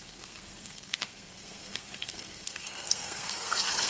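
Hot frying oil crackling faintly with scattered pops, then a scoop of yeasted oliebollen batter goes into the oil near the end and a sizzle rises and grows loud as the dough starts to deep-fry.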